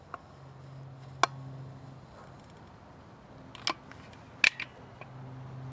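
Caulking gun squeezing out clear silicone caulk: about five sharp clicks from the trigger and plunger, two of them close together about four and a half seconds in. A faint low hum comes and goes behind them.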